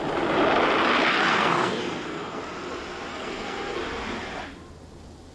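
Ski jumper's skis sliding down the grooved in-run track of a summer ski jump, just after a sharp knock as the jumper leaves the start bar. The sliding hiss rises to its loudest about a second in, eases, and stops suddenly about four seconds in as the jumper takes off.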